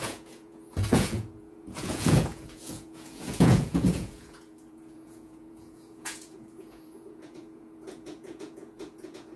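Knocks, bumps and rustles of things being handled at a workbench: several in the first half, the loudest about three seconds in, over a steady low hum. Faint quick clicking comes in near the end.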